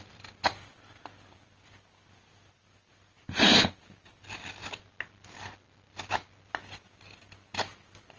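Fixed-blade carving knife whittling wood: short slicing strokes as shavings come off, spaced irregularly, with one louder cut about three and a half seconds in.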